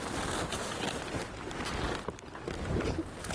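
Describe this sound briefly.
Rummaging through boxes and trash in a dumpster: irregular knocks and clicks over rustling of cardboard and plastic.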